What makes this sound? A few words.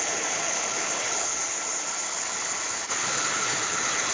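CNC router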